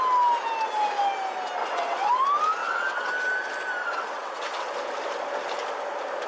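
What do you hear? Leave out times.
Police car siren heard from inside a moving squad car.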